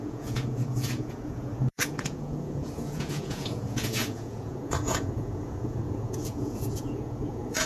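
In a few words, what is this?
pressure cooker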